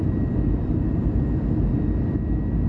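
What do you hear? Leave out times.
Airbus A320 cabin noise on approach to landing: the steady roar of air and engines heard from a window seat by the wing, with a thin steady whine running through it. A few faint clicks come through late on.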